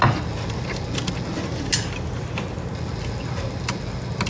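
Scattered small clicks and taps from fingers and a plastic tool working the wire turns of coil L2 on a QCX+ transceiver circuit board, spreading the turns apart; the sharpest click comes about two seconds in.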